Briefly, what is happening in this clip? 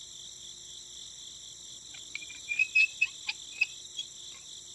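A steady, shrill, high pulsing tone.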